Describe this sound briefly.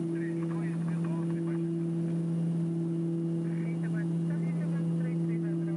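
Twin PT6A turboprop engines and propellers of a Beechcraft King Air B200 heard from inside the cockpit, coming up to takeoff power.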